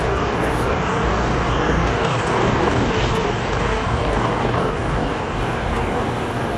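Steady low rumble of road-vehicle noise, with no distinct events.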